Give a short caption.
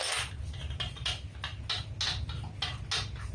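Irregular small metallic clicks and taps as a bolt is worked in by hand on the intermediate-shaft bracket of a Honda K-series engine, its threads freshly sprayed with penetrant because it was binding.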